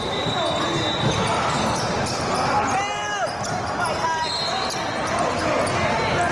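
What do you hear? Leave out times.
Indoor basketball game: a ball bouncing on a hardwood court and several short high squeaks of sneakers, under constant echoing voices and occasional shouts from players and spectators.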